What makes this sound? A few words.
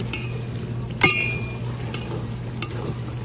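stirring spoon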